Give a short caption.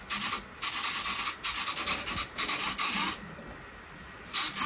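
Small hobby servo motor buzzing and twitching in rapid, jerky bursts as it tilts a cardboard beam back and forth, with a small ball rolling and rubbing on the cardboard; the constant little corrections are a PID controller working to keep the ball balanced. The buzzing stops briefly a few times.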